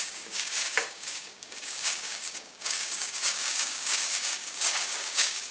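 Thin plastic grocery bag crinkling and rustling in irregular strokes as hands smooth it flat and tuck in its sides.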